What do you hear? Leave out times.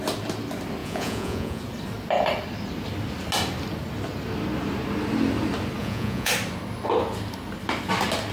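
Ceiling fan parts being handled, the motor housing and downrod knocking and clicking against each other: about half a dozen sharp clacks at uneven intervals.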